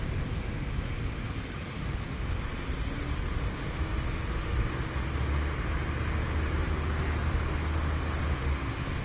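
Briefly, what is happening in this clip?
Steady engine noise: a low rumble with a thin, faint high-pitched whine.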